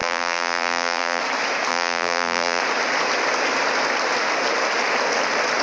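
Large crowd applauding steadily, many hands clapping at once.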